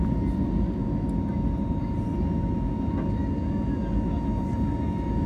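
Airbus A320neo jet engines at takeoff power during liftoff and initial climb, heard from inside the cabin: a steady low rumble with a steady whine above it.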